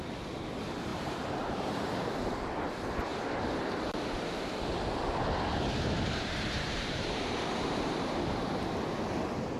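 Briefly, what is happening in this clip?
Surf washing onto a sandy beach, mixed with steady wind rumbling on the microphone.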